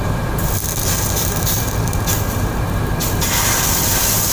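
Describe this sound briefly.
Crepe batter sizzling as it is ladled into a hot frying pan.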